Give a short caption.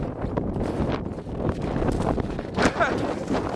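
Wind buffeting the camcorder's built-in microphone, a heavy low rumble that swells and drops in uneven gusts.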